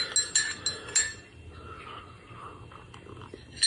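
Metal spoon clinking against a ceramic coffee mug as the coffee is stirred: a quick run of ringing clinks in the first second or so. More clinks come near the end.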